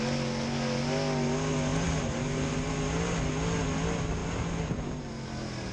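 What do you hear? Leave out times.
Dirt late model race car's V8 engine heard from inside the cockpit under racing throttle.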